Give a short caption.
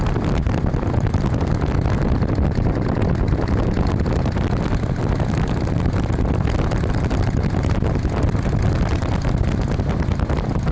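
2005 Harley-Davidson Softail Standard's V-twin running steadily at cruising speed, heard from a vehicle pacing alongside, mixed with heavy wind and road noise.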